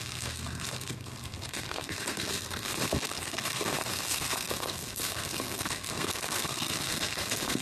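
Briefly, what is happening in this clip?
Clear plastic shrink-wrap being torn and peeled off a box by hand, crinkling and crackling.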